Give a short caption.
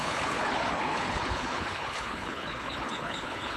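Endeavour diesel railcar set pulling away, its engine and rolling noise steadily fading as it recedes.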